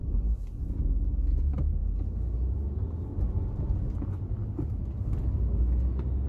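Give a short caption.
Low, steady engine and road rumble heard from inside a car's cabin.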